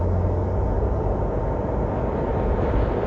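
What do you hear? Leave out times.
Steady road noise of a car driving: tyre and engine rumble.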